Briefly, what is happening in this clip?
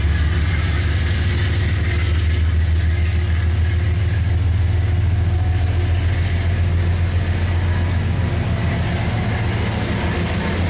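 Amtrak passenger train of Amfleet cars rolling past.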